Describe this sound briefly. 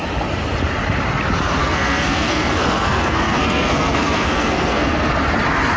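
Road traffic passing close by on the bridge: a steady rush of car tyres and engines that builds gradually, with low wind rumble on the microphone.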